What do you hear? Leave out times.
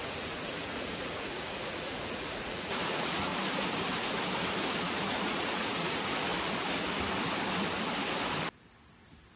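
Outdoor forest ambience: a steady rushing noise, like a stream, under a high, steady insect drone.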